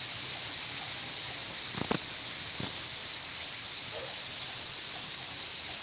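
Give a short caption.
Steady high-pitched hiss of an insect chorus in dense tropical undergrowth.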